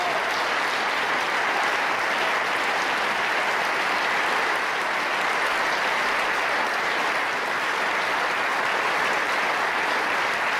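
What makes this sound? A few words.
applause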